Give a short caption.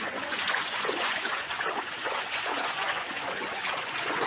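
Shallow, muddy flood water sloshing and trickling as a cast net is dragged through it by hand and lifted out.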